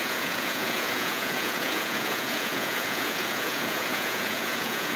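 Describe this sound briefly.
Dog mill turning under a trotting dog: a steady, loud rolling rumble from the belt running over its rollers.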